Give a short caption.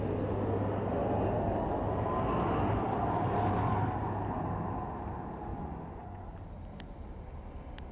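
A Tatra KT4D tram pulling away from the stop: the traction motors whine, rising in pitch as it speeds up, over a deep hum and the rumble of wheels on the rails.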